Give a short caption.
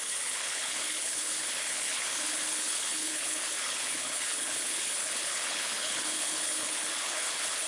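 A 100 mm woodworking belt sander running steadily while its belt sands paint off a steel structure. It makes a continuous hiss with a faint, steady high whine, at an even level throughout.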